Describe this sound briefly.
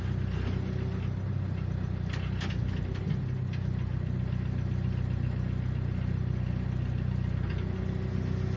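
Diesel engine of a yellow hydraulic log loader running steadily, heard from the open operator's station, with a few sharp knocks and clicks from the machine scattered through.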